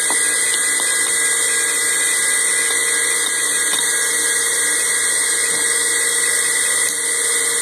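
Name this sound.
hard drive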